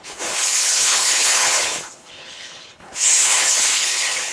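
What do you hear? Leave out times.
A large vinyl beach ball being blown up by mouth.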